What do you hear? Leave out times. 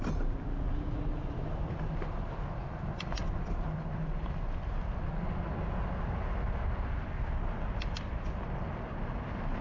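Riding noise picked up by a camera on a moving bicycle: a steady rumble of wind and road noise with a few sharp clicks.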